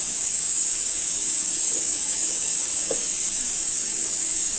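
Steady high-pitched hiss of background room tone, with no clear cooking sound standing out.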